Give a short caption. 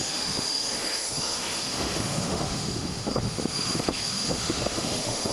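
BAE Systems Hawk jet trainer's Rolls-Royce Adour turbofan running at taxi power as the jet rolls and turns on the runway: a steady high whine over a rough rumble.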